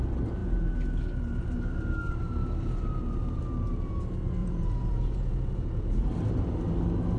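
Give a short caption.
MAN Lion's City hybrid bus driving.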